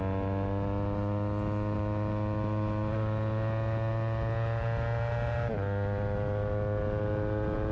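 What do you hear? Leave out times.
A 150cc racing sport bike's engine heard from onboard at full throttle.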